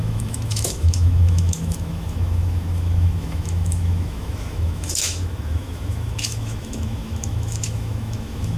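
Masking tape being torn off and pressed down by hand onto paper and board: scattered small rips, clicks and rustles, with one louder one about halfway through, over a faint low hum.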